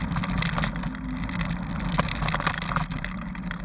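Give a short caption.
Steady rumble and constant rattling from a bike ridden along a rough dirt trail, picked up by a camera mounted on the bike.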